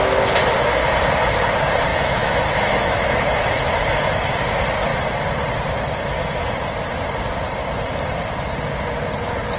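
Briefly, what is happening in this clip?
Passenger train's coaches rolling away on the rails, the wheel and rail noise fading steadily as the train recedes.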